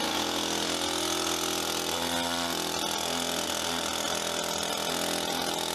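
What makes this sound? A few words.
chainsaw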